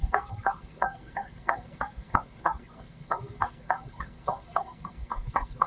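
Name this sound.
mouth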